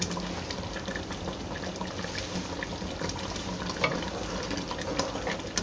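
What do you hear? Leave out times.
Mango pieces simmering in sugar syrup in a pan: faint, steady bubbling with small scattered pops.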